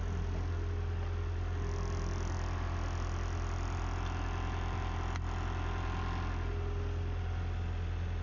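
Heavy diesel engine idling steadily, with a faint click about halfway through.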